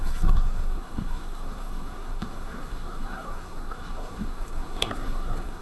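A few sharp, isolated computer mouse clicks, a pair of them near the end, over a faint steady hum.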